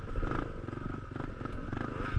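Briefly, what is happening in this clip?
Suzuki dual-sport motorcycle's engine running at low speed, the throttle opened and closed over and over so the pitch keeps rising and falling. Frequent clattering knocks come from the bike as it bounces through deep ruts.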